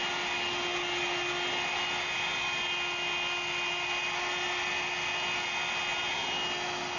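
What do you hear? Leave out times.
Hot air gun running steadily, a fan whine over a rush of air, as it heat-shrinks a freshly glued separator membrane tight across the cell plate.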